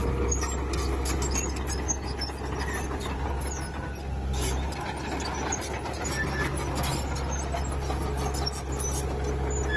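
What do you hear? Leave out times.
Diesel engines of heavy earthmoving machinery running steadily under load.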